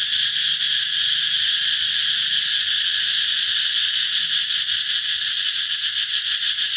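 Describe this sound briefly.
Cicadas singing in a tree: a loud, continuous, high-pitched buzz that holds steady without a break.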